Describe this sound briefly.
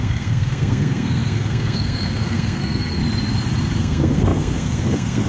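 Motorcycle engine running steadily while riding along a street, with road and wind noise.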